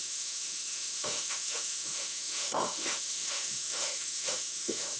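Thambakaya pieces frying in a kadai with a steady sizzle, stirred with a spatula in irregular scraping strokes. About three seconds in, one sharp clack of the spatula against the pan.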